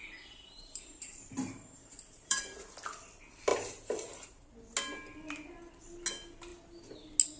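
Metal utensil clinking and knocking against a metal cooking pan, about eight separate sharp clinks spread over the seconds, a few of them ringing briefly.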